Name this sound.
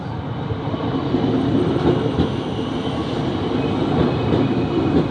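electric train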